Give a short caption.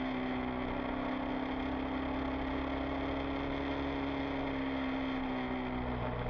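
Kawasaki Ninja 250R parallel-twin engine with a Dan Moto aftermarket exhaust, running at steady cruising revs, its note rising and falling gently.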